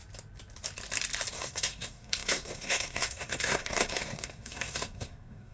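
Wrapper of a Panini Donruss Elite WWE trading card pack crinkling as it is torn open by hand: a run of crackles lasting about five seconds that stops shortly before the end.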